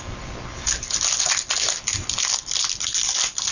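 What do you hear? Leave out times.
Foil wrapper of a trading-card pack being torn open and crinkled by hand.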